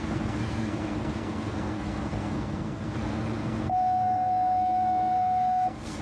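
Fishing boat's engine running under way, with wind and water noise. About three and a half seconds in, a loud steady tone sounds for about two seconds, then cuts off.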